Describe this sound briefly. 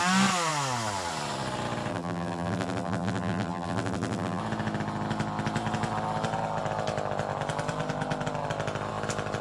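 Echo CS-303T two-stroke chainsaw running.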